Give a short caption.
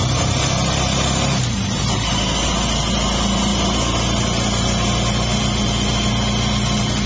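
Motorcycle engine of a tricycle running steadily as it drives along.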